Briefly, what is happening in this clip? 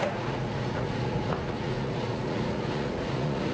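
Commercial coffee roaster running after a roast: its cooling-tray fan blowing steadily while the stirring arms sweep freshly roasted beans around the tray.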